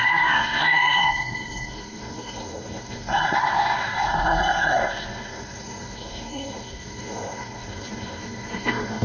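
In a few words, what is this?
rooster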